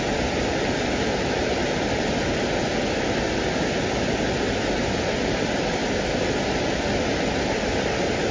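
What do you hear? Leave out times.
Steady, even pink-style noise.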